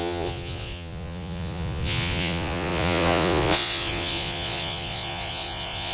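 Compressed air hissing from an air blow gun, on and off at first, then a loud steady blast from a little past halfway, over a low machine hum.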